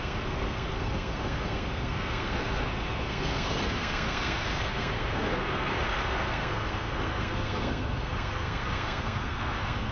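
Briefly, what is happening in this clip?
Honda Super Cub C125's single-cylinder engine and exhaust while riding.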